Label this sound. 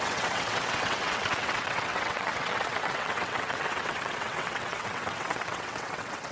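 applause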